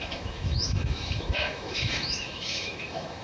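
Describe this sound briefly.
Small birds chirping.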